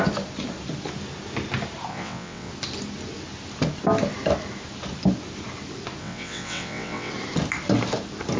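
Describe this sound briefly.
Wet potato chunks being set one by one into a ceramic slow cooker: scattered soft knocks and clicks, with water dripping off them.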